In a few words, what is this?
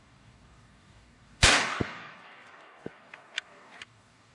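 rifle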